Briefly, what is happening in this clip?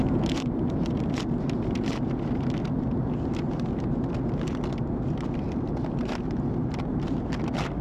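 Paper bag crinkling and rustling in short bursts as a child's hands rummage inside it, over the steady drone of an airliner cabin in flight.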